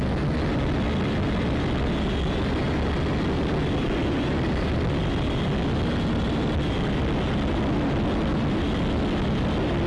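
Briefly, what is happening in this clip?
Syma X5C quadcopter's small motors and propellers running at flight speed, heard through the drone's own onboard camera microphone: a loud, steady whir with a high whine that wavers slightly.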